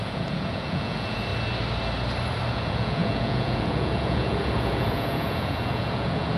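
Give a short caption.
Class 195 diesel multiple unit pulling away. Its underfloor diesel engines run steadily with whines gliding up in pitch as it gathers speed.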